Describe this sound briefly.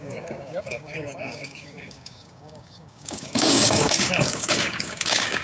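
Rattan swords striking shields, helms and armour in SCA heavy combat, coming in three flurries of sharp cracks and clanks.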